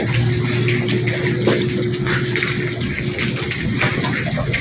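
Puppies eating soft, soaked and mashed kibble: faint wet smacking, lapping and chewing with small irregular clicks over a steady low hiss.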